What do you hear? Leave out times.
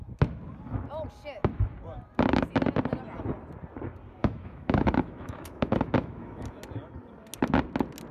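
Aerial fireworks bursting in a rapid barrage of loud bangs and crackles.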